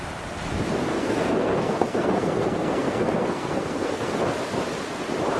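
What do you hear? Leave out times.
Hurricane storm-surge floodwater rushing and churning past, with strong wind buffeting the microphone.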